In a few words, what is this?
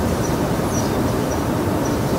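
cricket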